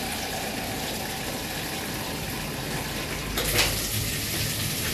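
Water hissing steadily from a hand pump sprayer, wetting the PS board under a lifted vinyl sticker so the vinyl can be slid back into line. The spray gets louder and sharper about three and a half seconds in.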